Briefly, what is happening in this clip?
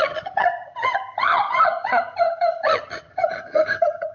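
A girl sobbing in terror.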